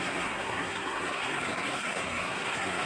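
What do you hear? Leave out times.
Tractor engine sound running steadily at idle.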